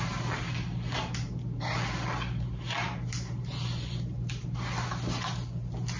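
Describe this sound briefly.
A hairbrush drawn through long hair: about a dozen faint brushing strokes, unevenly spaced.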